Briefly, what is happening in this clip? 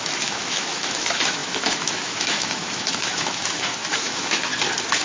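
Heavy rain and hail falling on a wooden deck: a steady hiss of rain dotted throughout with many sharp ticks of hailstones striking.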